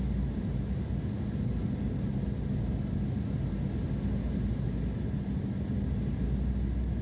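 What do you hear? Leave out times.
Steady cabin noise of a twin-engine regional jet on descent: turbofan engine drone and rushing airflow, heaviest in a low hum, with a few faint steady tones above it.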